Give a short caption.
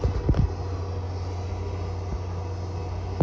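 Canadian Pacific Holiday Train's boxcars rolling past: a steady low rumble with a few sharp knocks and clanks.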